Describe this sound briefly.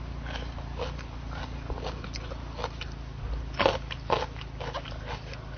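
A person chewing and crunching fresh leafy vegetables and raw seafood close to the microphone.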